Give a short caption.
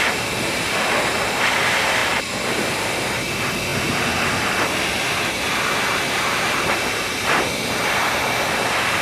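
Airbrush spraying a light mist of paint: a steady hiss of air.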